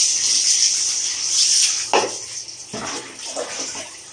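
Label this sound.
pouring water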